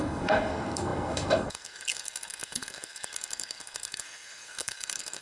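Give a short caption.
Irregular light metallic clicks and clinks of hand wrenches working on a bicycle crankset and the bike being handled.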